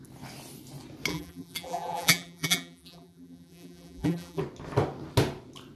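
A metal fork clicking and scraping against a plastic plate in a handful of separate, irregular taps as a toddler eats pasta.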